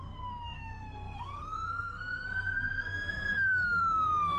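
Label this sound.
fire engine siren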